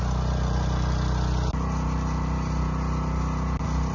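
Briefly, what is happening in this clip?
A small engine running steadily at idle.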